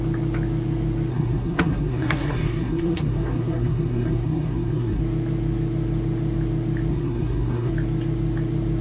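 Steady mains hum with scattered faint ticks and a couple of small clicks, as a plastic trimming tool turns the core of a tuning coil on the CB transmitter board while its output is peaked.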